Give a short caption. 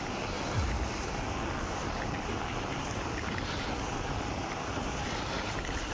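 Steady rush of wind on the microphone together with a bicycle's slick road tyres (Continental GP4000s) rolling over packed snow, with a few brief low buffets of wind.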